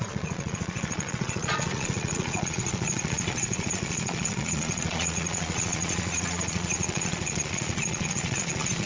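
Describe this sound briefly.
Motorized sugarcane juice crusher running steadily as it presses cane, its engine hum continuous.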